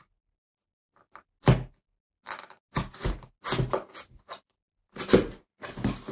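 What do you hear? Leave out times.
A large set of colored pencils being handled on a wooden desk: irregular thunks and knocks.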